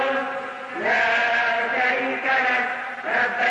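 A single voice chanting in long held notes, each phrase opening with an upward slide in pitch; new phrases begin about a second in and again near the end.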